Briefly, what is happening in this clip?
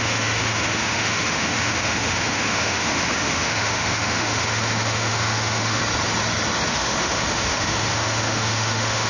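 Steady rushing of a waterfall.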